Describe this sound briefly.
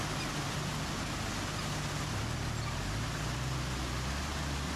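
Fast-running snowmelt creek rushing steadily, with a Jeep's engine running low underneath as it crawls down into the water crossing.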